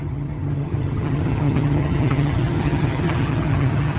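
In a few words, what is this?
background noise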